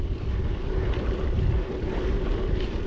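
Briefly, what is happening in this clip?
Wind rumble on an action camera's microphone and rolling noise from a bicycle riding over a rough, broken road, with a steady faint hum running through it.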